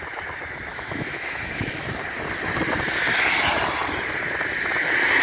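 Road traffic passing close by, each vehicle a swelling and fading rush of tyre and air noise; the loudest pass, a van, comes near the end and drops in pitch as it goes by. Wind buffets the microphone.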